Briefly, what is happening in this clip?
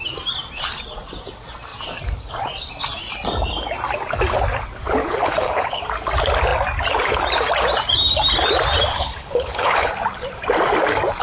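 Bicycle and its two-wheeled camper trailer wading through a shallow stream, with water splashing and sloshing around the wheels in uneven bursts.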